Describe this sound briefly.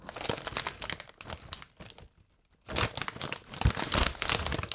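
Plastic Lay's potato chip bag crinkling as it is handled, in irregular rustling bursts.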